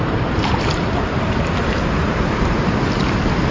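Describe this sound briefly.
Ocean surf washing steadily, with wind on the microphone.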